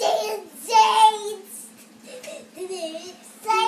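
A young child singing in short high phrases with few clear words, loudest about a second in, with quieter phrases after.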